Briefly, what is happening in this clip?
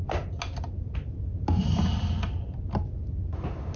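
Light plastic clicks and taps as toy mini washing machines are handled and set in place.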